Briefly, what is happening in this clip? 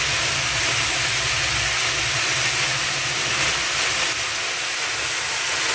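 Grated carrots frying in hot oil in an aluminium kadhai, a steady sizzling hiss.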